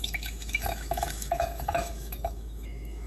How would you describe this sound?
Sound effects > Objects / House appliances
FOODMisc-Samsung Galaxy Smartphone, CU Juicer, Squeeze Lemon, Lime, Slight Movements, Drips Nicholas Judy TDC
A juicer squeezing lemon and lime with slight movement and drips.
drip, foley, juicer, lemon, lime, movement, Phone-recording, squeeze